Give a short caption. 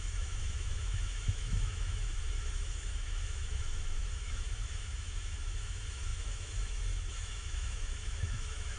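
Wind buffeting the microphone on a moving chairlift: a steady, uneven low rumble with a hiss above it.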